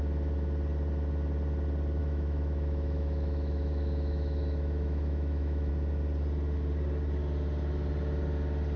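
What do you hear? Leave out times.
Mini excavator's diesel engine running at a steady speed, with no change in pitch.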